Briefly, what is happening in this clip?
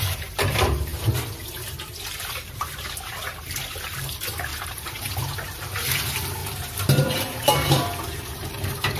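Tap water running steadily while dog feeding bowls are washed in a sink, with a knock or clatter of the bowls now and then.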